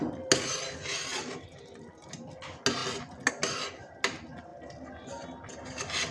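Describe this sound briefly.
Metal ladle scraping and clinking against the sides and bottom of a metal pot, stirring grated carrots simmering in milk, in irregular strokes.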